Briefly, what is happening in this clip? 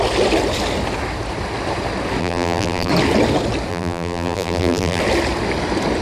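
Wind buffeting the microphone over the sound of small waves on the open sea.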